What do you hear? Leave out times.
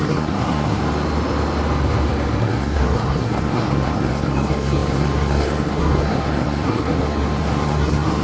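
Race pickup truck's engine heard from inside the cab, running hard and steady at speed in a light-truck feature race. Its pitch shifts a little up and down as it goes.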